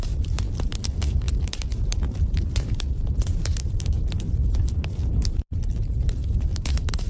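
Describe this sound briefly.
Wood fire crackling and popping in a fireplace, a steady stream of small snaps over a low rumble.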